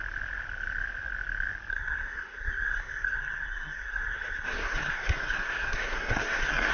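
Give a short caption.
A chorus of frogs calling in one steady, high-pitched pulsing note.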